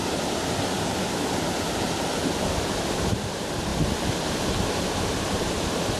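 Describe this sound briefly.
Steady rushing of a small creek waterfall spilling over a low rock ledge.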